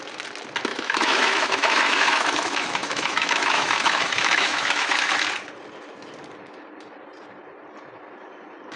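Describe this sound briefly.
Dry short-tube macaroni poured from a crinkling plastic packet into a plastic jar: a dense rattle of pasta pieces landing on plastic.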